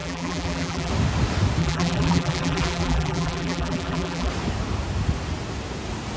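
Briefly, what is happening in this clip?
Ocean surf.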